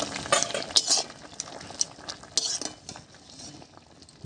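Metal spatula clinking and scraping against a kadai, stirring and lifting cauliflower leaves in boiling water to check that they are cooked, with a faint hiss of the boil underneath. The clinks come several times in the first three seconds, the loudest about half a second and a second in.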